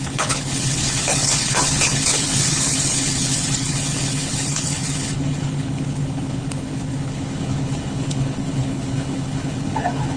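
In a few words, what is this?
frying food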